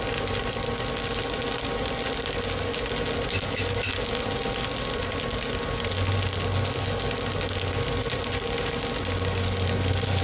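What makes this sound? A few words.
frying pan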